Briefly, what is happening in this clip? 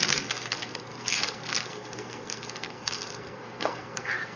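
Plastic piping bag crinkling and rustling as it is handled, in a string of short bursts over a faint steady low hum.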